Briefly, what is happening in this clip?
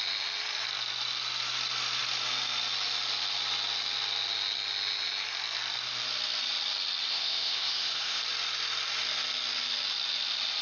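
Abrasive sanding of a steel axe head. It starts as a fast, even rubbing.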